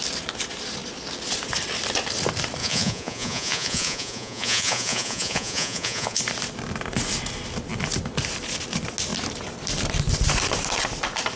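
A small sheet of paper being folded and creased by hand into a paper airplane, crinkling with irregular sharp crackles as the folds are pressed down.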